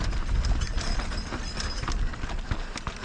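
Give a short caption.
Mountain bike riding down a rocky trail: a constant rumble of wind on the action-camera microphone, with a rapid, irregular rattle and knocking from tyres and bike over rock.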